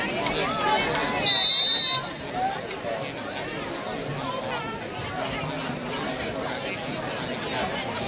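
A referee's whistle blown once, a single steady high-pitched blast of under a second, over the constant chatter of players and spectators along the sideline.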